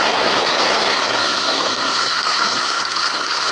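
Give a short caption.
Mountain bike tyres rolling fast over a loose gravel track: a continuous crunching hiss scattered with small stone clicks.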